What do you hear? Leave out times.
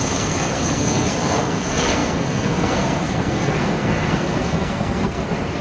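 Twin-engine jet airliner flying low overhead: a steady jet rumble that swells as it passes, with a high engine whine that slides down in pitch as it goes over and away.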